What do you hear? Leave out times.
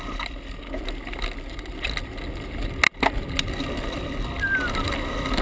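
Mountain bike riding fast down a dirt singletrack: tyres rolling over dirt and dry leaves, with the bike rattling and many sharp knocks over a steady low rumble.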